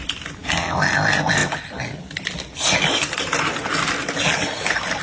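Small plastic toy cars clicking and clattering as they are set down and pushed along a hardwood floor, with two stretches of hissing noise.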